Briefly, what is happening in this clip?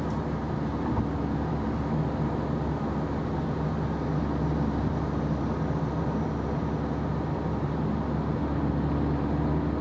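Steady cabin drone of a VW Golf 6 GTI Edition 35 cruising at motorway speed: the hum of its 2.0-litre turbocharged four-cylinder engine mixed with tyre and road noise, heard from inside the car and holding an even pitch.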